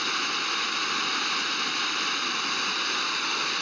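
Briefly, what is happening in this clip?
Small backpacking gas canister stove being lit.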